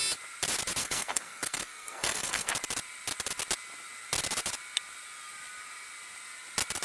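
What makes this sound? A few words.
spray gun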